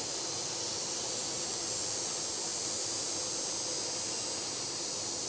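Steady high-pitched drone of insects singing in chorus over outdoor ambient hiss, swelling slightly about two seconds in.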